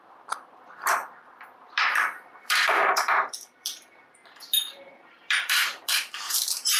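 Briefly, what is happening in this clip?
Irregular metallic clinks and scrapes of small parts being taken out of an opened laptop hard drive: the platter clamp ring, spacer and platters knocking against each other and the drive's metal body.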